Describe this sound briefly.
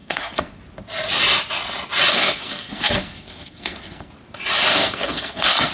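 OTF knife blade scraping and cutting in repeated rasping strokes.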